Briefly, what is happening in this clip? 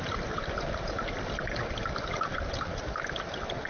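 Water trickling and splashing in a rock bird bath.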